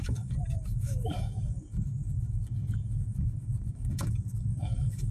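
A blade cutting and scraping at the last piece of old heater hose on a plastic T fitting, with a few sharp clicks. A steady low rumble runs underneath.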